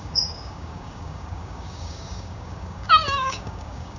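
Black-and-white stray cat meowing once, about three seconds in: a short meow falling in pitch. A brief high chirp sounds about half a second in.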